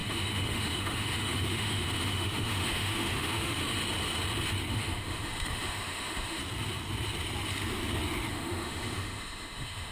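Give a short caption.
Wind buffeting the camera microphone over water rushing past a planing windsurf board on choppy sea.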